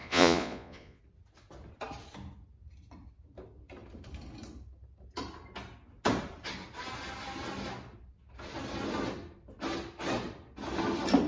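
Cordless drill-driver running in bursts, backing out Torx screws from a motorcycle fairing's light bar. Two short, loud bursts come near the start, and longer runs of a second or two come in the second half.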